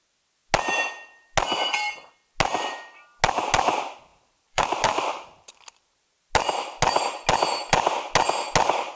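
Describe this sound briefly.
Semi-automatic pistol fired in rapid strings of two to five shots, with short breaks between strings. After a few shots hit steel targets ring briefly.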